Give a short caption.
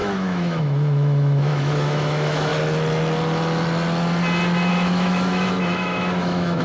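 Car engines revving hard, the pitch rising and falling with throttle and gear changes.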